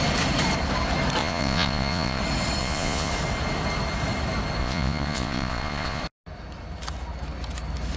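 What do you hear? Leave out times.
Diesel locomotives running light engines, led by an EMD SD70ACe, with a steady low engine rumble and a thin steady squeal from the wheels.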